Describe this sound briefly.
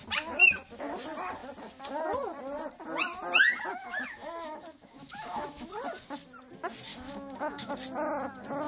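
A litter of 15-day-old Northern Inuit wolfdog puppies whining and grunting non-stop as they clamber over each other in play, with a few sharp high-pitched yelps.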